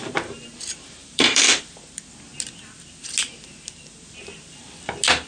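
Light metallic clicks and taps as a bit is fitted into a Makartt electric nail file handpiece, with one louder clatter about a second in.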